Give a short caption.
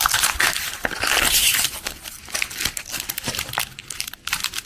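Hands peeling the printed wrapper off a plastic surprise egg and crinkling its packaging.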